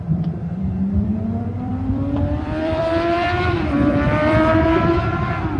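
A road vehicle's engine accelerating, its pitch rising steadily, dipping briefly about four seconds in as if changing gear, then climbing again.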